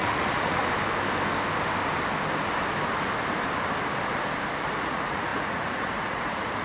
Sound effects > Vehicles
AMBPubl Cinematis FieldRecording TunnelAmbience Close
A deep, reverberant tunnel ambience dominated by heavy traffic rumble and passing vehicle lows. Recorded with a Zoom H1. --- The big Year-End Holiday discount is here. Get my entire discography at 90% off. Enjoy — and have fun!
ambience, car, cars, city, environmental, field-recording, low-end, passing, reverberant, rumble, traffic, tunnel, urban, vehicles